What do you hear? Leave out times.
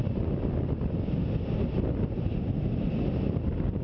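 Wind rushing over a GoPro camera's microphone in paraglider flight: steady, loud wind noise, heaviest in the low end.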